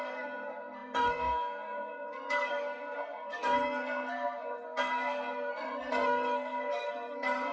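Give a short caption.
A manually rung peal of four church bells, the largest tuned to A and cast by De Poli in 1921, the other three cast by Paolo Capanni in 1951, ringing a continuous sequence of strokes. The strokes follow one another steadily, each leaving a long ringing tone under the next.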